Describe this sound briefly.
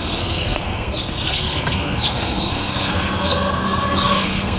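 A flock of small birds chirping and calling together, many short overlapping calls at once, continuously.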